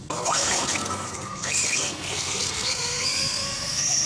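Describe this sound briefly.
Electric RC monster truck driving on asphalt: its brushless motor whines high, rising and falling as it speeds up and slows, with tyre noise.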